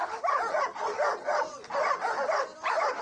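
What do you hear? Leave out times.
Guard dogs, including a German shepherd, barking fast and without pause, one bark after another.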